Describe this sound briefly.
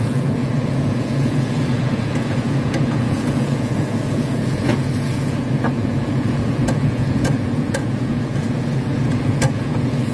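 Rice noodles and vegetables being stir-fried in a wok: chopsticks tossing the noodles and clicking against the pan now and then.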